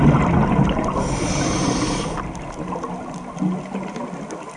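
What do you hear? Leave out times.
Scuba diver breathing through a regulator, heard underwater.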